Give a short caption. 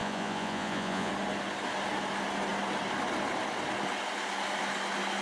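Class 158 diesel multiple unit arriving, its engine drone growing louder.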